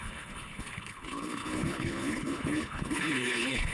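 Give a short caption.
Motocross dirt bike engine under way on a dirt track.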